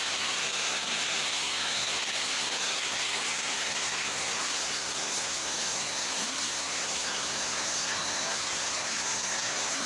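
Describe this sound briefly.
Rain pouring down steadily: a loud, even hiss.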